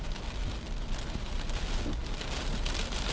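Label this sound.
rain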